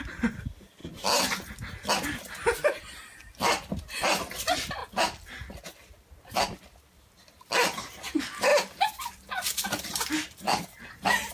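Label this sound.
dog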